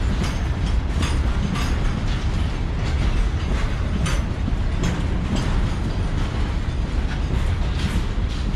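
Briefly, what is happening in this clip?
Freight train of covered box wagons rolling past close by: a steady heavy rumble with wheels clattering over the rail joints in frequent sharp clicks.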